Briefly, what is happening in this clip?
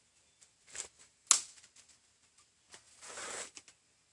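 A 2½-inch wood screw being driven by hand, turn by turn, with the small Phillips screwdriver of a Victorinox Fieldmaster Swiss Army knife. It goes in tight.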